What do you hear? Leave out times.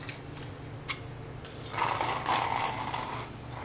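Clear plastic cup dome lid clicking, clattering and scraping on a tile floor as a ferret pushes at it.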